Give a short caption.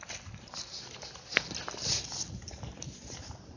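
Footsteps on asphalt pavement, with the rustle and bumps of a handheld phone being carried while walking.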